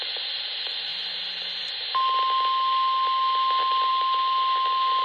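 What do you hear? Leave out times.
NOAA Weather Radio alert through a handheld radio's speaker over static hiss.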